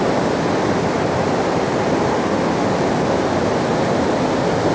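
Steady rushing of flowing river water, an even, unbroken hiss.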